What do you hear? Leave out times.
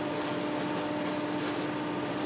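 Abaca decorticating machine running while a stalk is drawn through it.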